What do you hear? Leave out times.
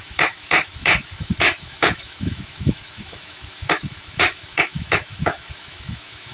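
Kitchen knife chopping bottle gourd on a wooden cutting board.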